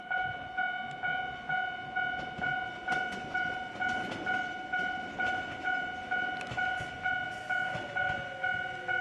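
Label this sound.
level crossing bell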